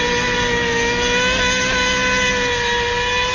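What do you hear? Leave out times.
Engine running at steady high revs, one high, even note that wavers slightly in pitch.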